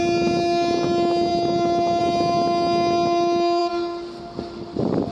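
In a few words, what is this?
ship horn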